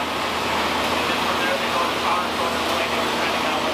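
Steady rush of air with a low hum from a Kemper air-filtration tower's fan running, with faint voices in the shop behind it.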